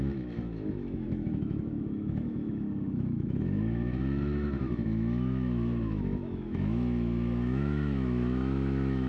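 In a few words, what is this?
motorcycle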